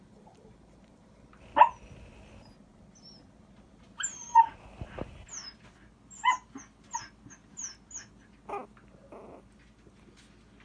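Two-week-old puppies whimpering and squeaking: short high-pitched cries and thin squeals scattered through, the loudest about one and a half seconds in and a run of them from the middle on.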